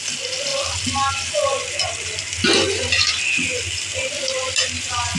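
Potatoes and peas sizzling in onion-tomato masala in a karahi while a spoon stirs them, with a few sharp knocks of the spoon against the pan.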